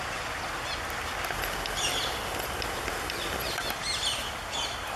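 Small aviary birds chirping and twittering in short, high, falling notes over a steady background noise, with a sharp click a little under four seconds in.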